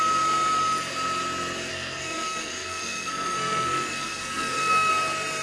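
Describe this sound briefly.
Tineco A11 Hero cordless stick vacuum running on a carpet: a steady high motor whine over a rush of air, the level rising and falling slightly as the floor head moves back and forth.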